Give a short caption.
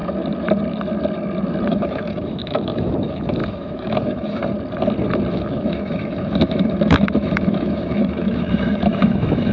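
Wind rushing over an action camera's microphone while a cyclocross bike is ridden across a grass course, with the bike rattling over the rough ground.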